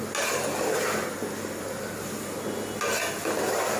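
Metal spatula stirring and scraping through cooked biryani rice in a metal pot: two scooping strokes, one about a third of a second in and another at about three seconds, each with a sharp scrape against the pot.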